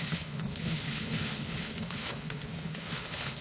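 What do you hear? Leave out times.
Fire crackling with frequent sharp pops, and dry straw rustling as it is spread out and lain on.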